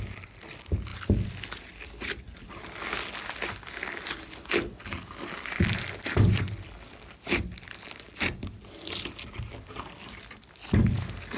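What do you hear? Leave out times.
Glossy slime mixed by hand with glitter and beads.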